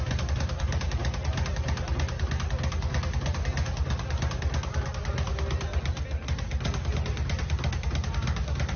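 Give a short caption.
Speed bag being punched at high speed, rebounding off its wooden platform in a steady, very fast drumming rattle that keeps up without a pause.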